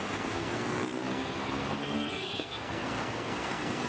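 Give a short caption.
Busy road traffic: motorcycles, cars and trucks running past, with several short horn toots.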